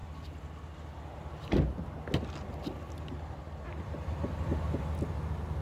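A pickup truck's door shutting with one sharp thump about one and a half seconds in, followed by a lighter knock and a few small clicks and rustles, over a low steady hum.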